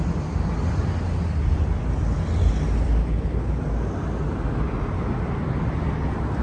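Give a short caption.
Road traffic passing on a city street: a steady rumble of cars and a coach going by, swelling several times as vehicles pass close.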